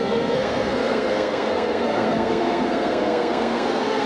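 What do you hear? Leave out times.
A pack of 600cc sport motorcycles revving and accelerating away from a race start, many engines sounding together. Their pitches rise and overlap as the bikes pull away.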